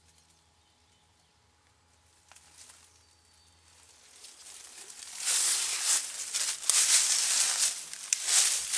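Footsteps crunching and rustling through dry vegetation, loud and irregular, starting about halfway in; before that only a faint low hum.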